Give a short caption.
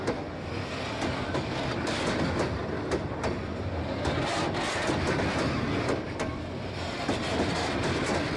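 Loaded covered hopper cars of a freight train rolling past close by, their steel wheels clattering steadily over the rail joints.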